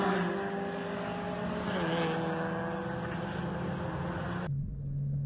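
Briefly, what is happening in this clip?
Toyota Corolla GTi's 4A-GE twin-cam four-cylinder engine heard from inside the cabin while lapping a race track, revving hard with the pitch climbing through each gear and dropping sharply at the upshifts.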